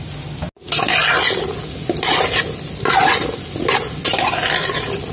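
Chopped vegetables being stirred and sautéed in hot oil in a large steel pot: a metal spatula scraping and clattering against the pot over a sizzle. Irregular strokes, with a brief total break in the sound about half a second in.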